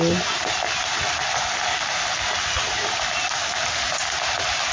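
Buffalo meat frying in a karahi: a steady sizzle with scattered crackles and pops.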